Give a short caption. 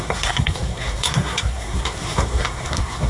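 Scattered light clicks and taps as a mounting bolt is started by hand on a Volvo Penta fuel pump, over a low steady rumble.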